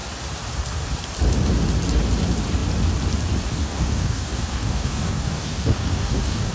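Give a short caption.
Heavy rain falling steadily on wet ground, with rolling thunder.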